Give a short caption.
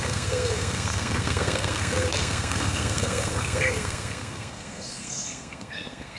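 Birds chirping in short, scattered calls.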